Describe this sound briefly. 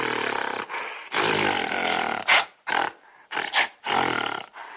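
Western gorilla calling.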